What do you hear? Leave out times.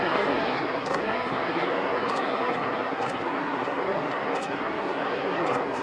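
Airbus A380 on final approach with landing gear down, its four jet engines giving a steady, even rush of noise that holds level throughout.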